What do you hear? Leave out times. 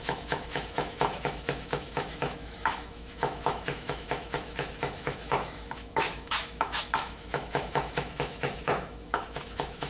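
Chef's knife chopping fresh cilantro on a wooden cutting board.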